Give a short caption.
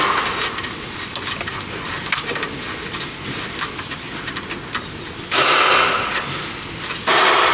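Hands working on treadmill wiring: scattered small clicks and knocks of spade connectors and wires being handled and pushed onto terminals, with a few short rustling swishes.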